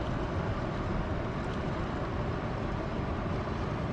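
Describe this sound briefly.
River water rushing steadily.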